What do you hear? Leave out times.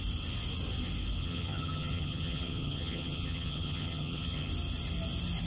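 Steady background hiss with a low rumble underneath, with no distinct sounds standing out.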